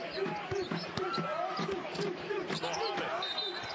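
Basketball dribbled on a hardwood arena court, a run of bounces, with short squeaks and arena crowd voices behind.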